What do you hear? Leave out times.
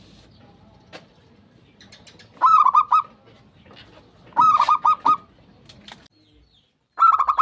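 Zebra dove (perkutut) cooing.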